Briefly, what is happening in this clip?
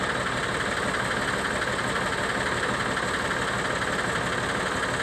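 Diesel engine running steadily at idle.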